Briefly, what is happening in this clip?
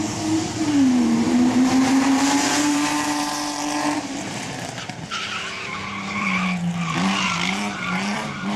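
A car engine revving hard.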